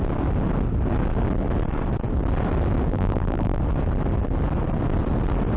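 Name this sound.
wind noise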